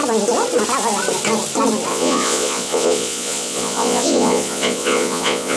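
A long metal ladle stirring and scraping food frying in an aluminium pot over a gas burner. A steady sizzle runs under irregular clicks and scrapes of the ladle against the pot.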